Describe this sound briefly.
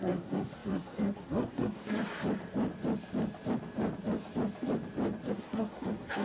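Steam locomotive A428 running under steam.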